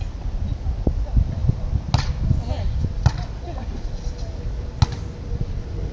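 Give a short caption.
Volleyball being played on sand.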